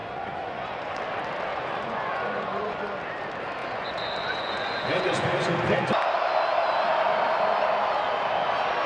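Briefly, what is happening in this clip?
Football stadium crowd.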